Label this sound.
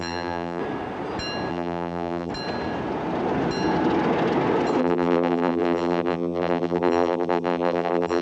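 train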